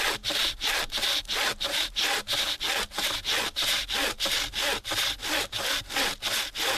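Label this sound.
bow saw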